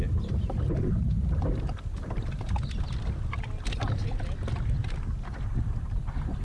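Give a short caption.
Wind rumbling on the microphone over water lapping against a plastic fishing kayak's hull, with scattered knocks and clicks.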